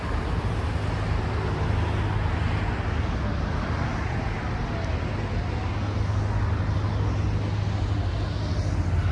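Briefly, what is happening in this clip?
Road traffic on a city riverside road.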